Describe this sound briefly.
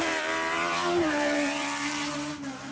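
Hill-climb race cars, single-seater formula cars and sport prototypes, driven hard up the course: engines revving high with quick shifts, the pitch climbing and falling again and again as the cars pass.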